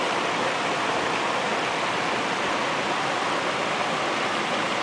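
Steady rush of running water from a small stream or brook, an even hiss with no distinct splashes or knocks.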